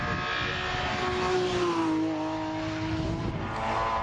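BMW saloon race car's engine at high revs as it goes past. Its pitch slides down about two seconds in, then holds steady.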